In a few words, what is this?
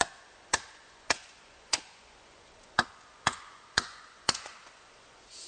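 axe chopping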